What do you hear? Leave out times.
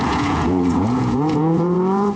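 Rally car engine on a gravel stage.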